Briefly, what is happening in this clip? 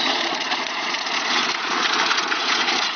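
Peg Perego Rodeo children's electric ride-on jeep driving at full power: a steady high whine from its electric motors and gearboxes over the noise of its plastic wheels on the road.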